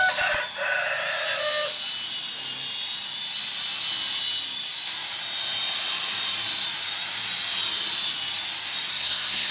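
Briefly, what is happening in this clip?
Electric rotary car polisher running steadily with a high, slightly wavering whine as its buffing pad works the dull paint of a car door.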